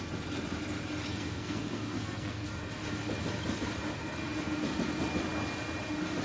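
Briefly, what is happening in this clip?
Union Pacific freight locomotive's air horn sounding a chord in a long blast, a short one and another long blast as the train nears a grade crossing. Afterwards the freight cars rumble and clatter past on the rails.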